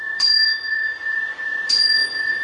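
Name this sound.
chime bar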